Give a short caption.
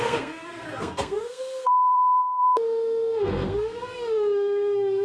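CNC router spindle cutting with a 3/8-inch carbide end mill in a fast roughing pass, its whine dipping and rising over and over as the cutting load changes.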